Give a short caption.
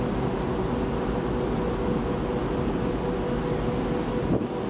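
Wind buffeting the microphone in uneven gusts over the steady hum of cruise ship machinery, which holds a constant tone throughout.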